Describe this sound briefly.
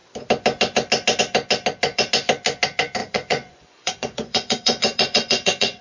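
Ball-pein hammer tapping rapidly on gasket paper laid over the Villiers WX-11's cylinder, cutting the gasket out against the metal edges of the port.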